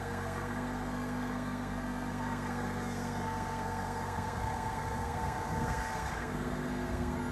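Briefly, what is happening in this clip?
Tractor diesel engine idling steadily.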